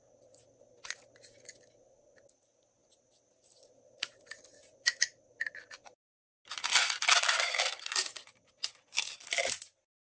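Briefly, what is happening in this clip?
Small plastic containers of slime add-ins being handled and opened: scattered sharp clicks and taps of plastic, with pieces set down lightly.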